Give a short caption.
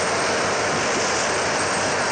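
Seismic vibrator trucks' engines and hydraulics running loud and steady, with a jet-like rushing sound.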